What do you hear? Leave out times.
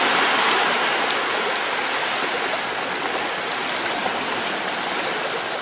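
Ocean surf breaking and washing over a rocky boulder beach.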